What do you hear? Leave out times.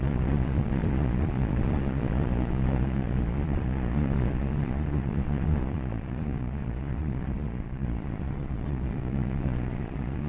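KTM motorcycle ridden at a steady road speed: engine and wind rush blend into a steady low rumble with no speech.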